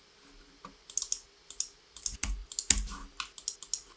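Computer keyboard and mouse clicking in an irregular patter, starting about a second in, a few clicks with a soft low thud.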